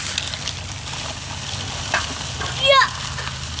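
Dry bagged concrete mix pouring out of the bag into a post hole around a wooden fence post: a steady grainy hiss, with a low steady hum underneath.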